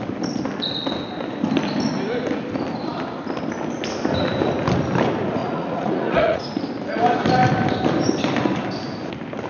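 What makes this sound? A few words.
futsal game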